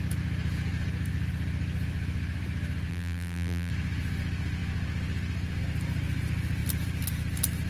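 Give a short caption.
A steady low mechanical hum.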